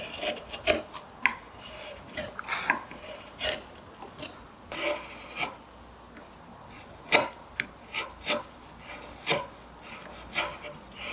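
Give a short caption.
Hand carving gouge paring shavings from walnut.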